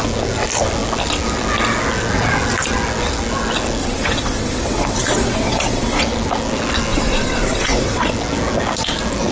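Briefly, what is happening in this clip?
Close-miked chewing and wet mouth sounds of a person eating rice and curry with the hand, with irregular sharp smacks and clicks throughout.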